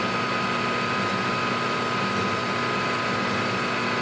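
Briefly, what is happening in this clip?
Milling machine spindle running with an end mill cutting a 45-degree face across a metal block, a steady whine that holds its pitch throughout.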